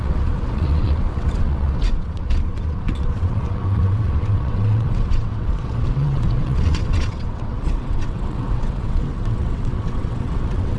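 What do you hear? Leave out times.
Street traffic and road noise heard from a moving bicycle on a city avenue. A steady low rumble is broken by a few sharp clicks.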